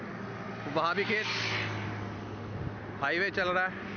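A road vehicle passing by on the highway: its tyre and engine noise swells about a second in and fades away, over a steady low hum.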